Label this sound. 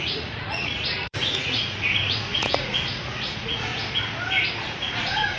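bird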